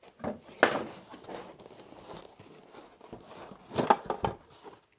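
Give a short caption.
Cardboard packaging handled: a black inner tray sliding out of its printed box sleeve, with scraping and rustling and a few sharp knocks.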